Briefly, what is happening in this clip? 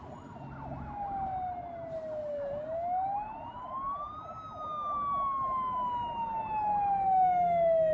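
Fire truck siren wailing.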